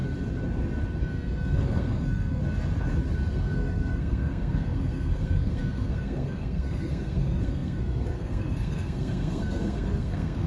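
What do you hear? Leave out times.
Union Pacific coal train's open-top cars rolling steadily past: a continuous rumble of wheels on rail with some clickety-clack.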